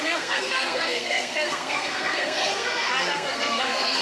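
Speech only: a woman talking with other voices chattering at the same time.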